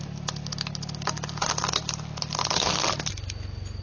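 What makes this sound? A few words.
plastic toy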